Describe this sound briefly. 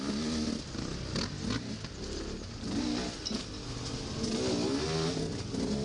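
Enduro dirt bike engine heard from on board the bike, revving up and down again and again as it is ridden over a rocky trail.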